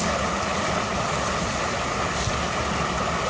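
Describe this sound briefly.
Steady rush of water flowing through a beaver dam being cleared at a culvert, with a few sharp clicks and knocks scattered through it.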